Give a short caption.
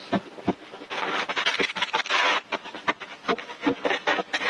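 Quick, irregular knocks and scraping from hand tools working soil and wooden posts.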